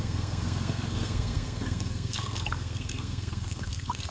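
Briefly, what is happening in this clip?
A steady engine hum from an unseen motor runs throughout.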